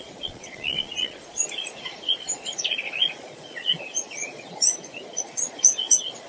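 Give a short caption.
Natural background of many small birds chirping and calling.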